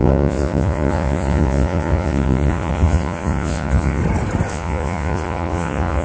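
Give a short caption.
Steady low rumble of an idling truck engine, mixed with wind buffeting the microphone.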